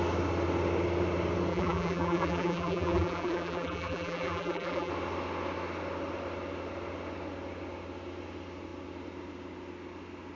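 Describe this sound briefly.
IMV100 track recording railcar passing over a bridge: its engine hum and running noise.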